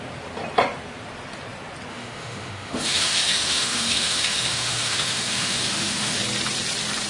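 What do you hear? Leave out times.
Small mackerel (ikan cue) frying in hot oil in a wok.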